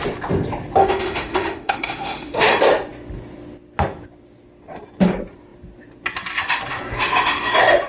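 Metal knife and server scraping and clinking against a baking dish and ceramic plate as a chicken pot pie is cut and a piece is lifted out. There are scraping bursts, two sharp clinks near the middle, then more scraping near the end.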